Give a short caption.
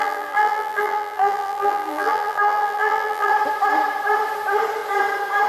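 Russian hounds baying on a hare's trail.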